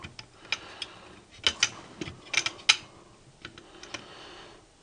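Irregular small sharp clicks and taps of hands handling a prototype circuit board in a PCB holder: component leads being bent and pressed through the board's holes.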